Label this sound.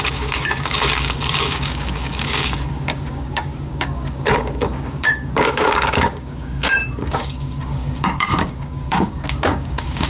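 nuts in bowl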